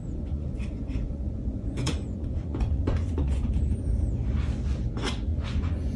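Knife trimming hard fat off a raw brisket: a series of short, irregular slicing and scraping strokes through the fat and against a wooden cutting board.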